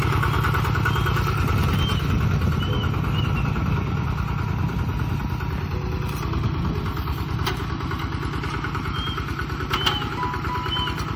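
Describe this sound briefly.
Single-cylinder diesel engine of a Kubota RT-120 Plus walking tractor running steadily under load while it pulls a plough through dry soil.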